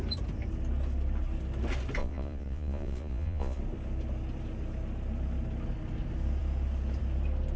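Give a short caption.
Doosan DX55 mini excavator's diesel engine running steadily, heard from inside the cab, its note wavering slightly as the hydraulics move the boom and bucket.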